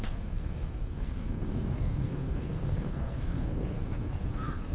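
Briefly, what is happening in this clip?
Outdoor park ambience: a steady high-pitched drone and a low rumble.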